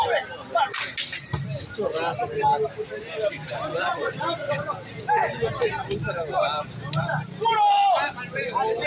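Men's voices talking and calling out across an outdoor ecuavolley court, with a few sharp knocks about a second and a half to a second in.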